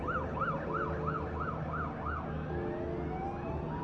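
Emergency vehicle siren in a fast yelp, about three rising-and-falling sweeps a second. About two and a half seconds in it changes to a slow rising wail.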